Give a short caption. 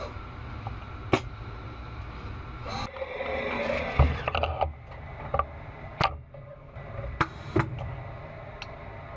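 Automated production-cell machinery at work.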